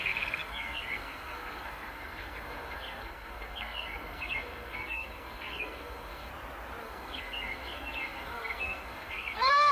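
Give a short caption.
Natural ambience of many small birds chirping and trilling over a steady background hiss.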